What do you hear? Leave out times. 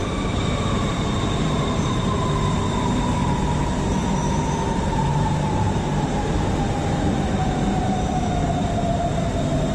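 BTS Skytrain electric train pulling into an elevated station: its motor whine falls slowly and steadily in pitch as the train brakes, over a steady rumble of wheels on rail.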